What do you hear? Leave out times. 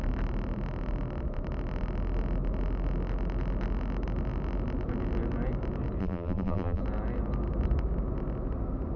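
Cabin noise inside a Suzuki Celerio on the move: steady road and tyre noise with the hum of its small three-cylinder engine, heard through an action camera's own microphone with light rattling from the camera's plastic frame.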